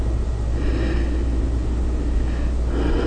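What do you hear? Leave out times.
A person breathing slowly and audibly, mostly through the nose. There are about five soft, drawn-out breaths over a faint steady low hum.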